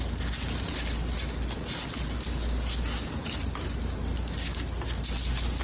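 Light scattered clicks and scrapes as a Heli-Coil thread tap is turned back out of freshly cut threads in an aluminium Yamaha R6 engine casing, handled by gloved hands, with one sharper click about five seconds in. A steady low hum runs underneath.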